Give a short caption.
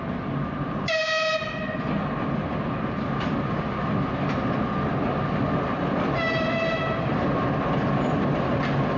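Twin-section diesel locomotive engines running with a steady whine.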